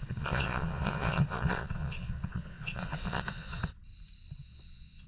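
Scuba gear clicking and rustling against itself and the camera as a diver moves over rocks, over a rumble of wind on the microphone. The noise cuts off abruptly about four seconds in, leaving a faint steady high tone.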